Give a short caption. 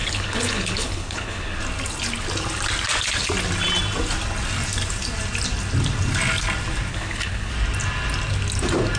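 Water from a handheld shower sprayer running over hair and splashing into a salon backwash basin as the hair is rinsed. A few sharp knocks break in.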